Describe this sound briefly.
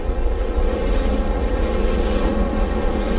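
A boat's 50 hp outboard motor running steadily under way, with gusty wind buffeting the microphone.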